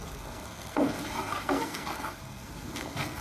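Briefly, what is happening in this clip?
Thick spice paste of onion, ginger-garlic and ground spices, loosened with a little water, simmering and sizzling in a nonstick pan. It bubbles with a steady hiss and several sharp pops or plops along the way. This is the masala being fried down (kosha) before the fish goes in.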